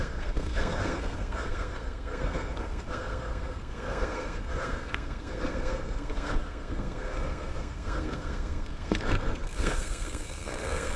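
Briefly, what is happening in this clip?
Mountain bike riding over dirt singletrack.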